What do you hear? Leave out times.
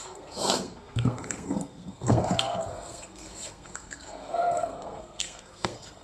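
Close-up eating sounds from a person eating by hand: scattered wet mouth clicks and smacks, and fingers scraping a brass plate, with a few brief murmured voice sounds.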